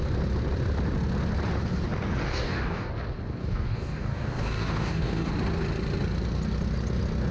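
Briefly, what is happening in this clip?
Racing kart engine running under load close to the onboard microphone, its note rising and falling with speed through the corners.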